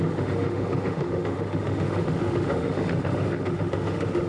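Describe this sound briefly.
Meat grinder running steadily, grinding colourful cookies into crumbs: an even machine hum with some clatter.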